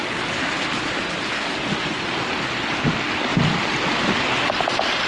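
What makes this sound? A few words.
running water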